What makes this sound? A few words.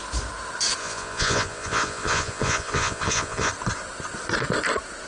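knocks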